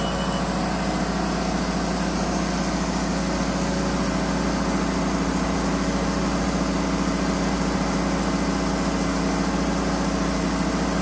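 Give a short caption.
Wood-Mizer LT15 portable band sawmill's gas engine running steadily, driving the band blade as the saw head is pushed along a pine log and back.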